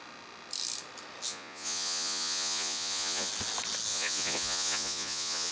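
Fridge Rover magnetic wind-up toy: its clockwork is wound in a few short rasping bursts, then from about one and a half seconds in its spring motor whirrs steadily as it crawls up the steel fridge door, with a few faint clicks.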